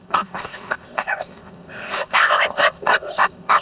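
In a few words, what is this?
laughter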